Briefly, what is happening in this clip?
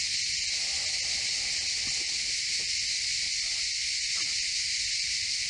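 Cicadas buzzing in a steady, unbroken high-pitched drone.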